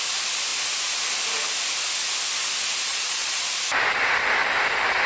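Steady static hiss from a spirit-box session recording. About four seconds in it switches abruptly to a narrower, brighter filtered hiss of an audio-enhanced replay.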